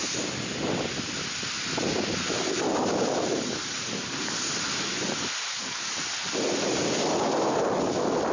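Wind buffeting the microphone in gusty swells, easing briefly about five and a half seconds in, over a steady hiss of skis sliding on snow during a downhill run.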